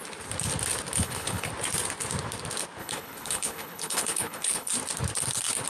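Rapid, irregular light clicks and clatter of small hard objects being handled, in uneven clusters that grow busier near the end.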